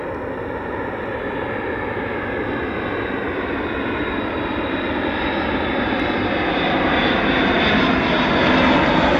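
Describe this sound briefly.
Boeing KC-135R Stratotanker's four CFM F108 turbofan engines as the tanker flies past.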